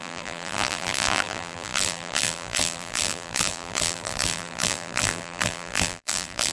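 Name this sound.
machete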